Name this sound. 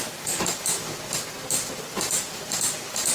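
computer mouse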